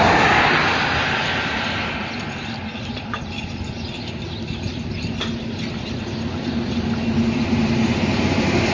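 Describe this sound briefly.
Motor vehicles passing on a paved road, each pass swelling and fading.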